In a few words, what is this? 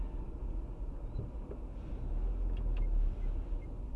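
car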